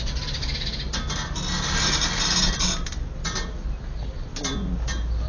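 A Rottweiler puppy and an adult German Shepherd play-fighting: a rasping, snarl-like noise for about three seconds, then a few short clicks.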